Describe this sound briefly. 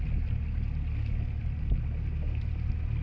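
Boat motor running steadily at low trolling speed.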